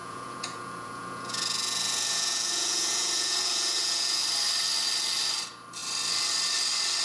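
A point tool cutting into wood spinning on a lathe, turning down a small tenon: a loud steady hiss of shavings over the hum of the lathe motor, starting about a second in, breaking off briefly about five and a half seconds in, then resuming.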